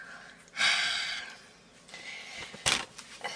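A woman's loud breathy exhale, a huff, about half a second in, then a few light clicks and rustles near the end.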